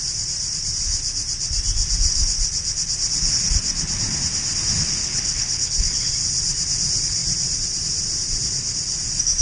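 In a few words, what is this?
insects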